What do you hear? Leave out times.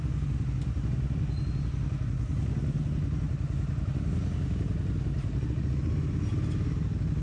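Ducati Hypermotard SP's L-twin engine idling steadily in stop-and-go traffic.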